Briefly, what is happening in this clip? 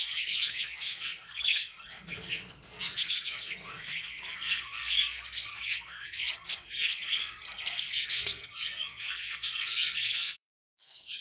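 A group of budgerigars chattering and warbling in a busy, continuous stream of quick chirps.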